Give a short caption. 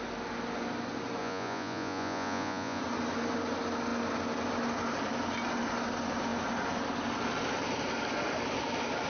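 Electric belt-and-disc sander running steadily.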